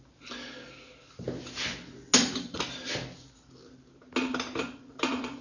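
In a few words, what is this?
knocks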